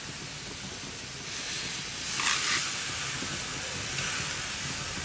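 Raw pork ribs sizzling on a hot gas grill grate, a steady hiss that grows stronger about one and a half seconds in and swells briefly near the middle.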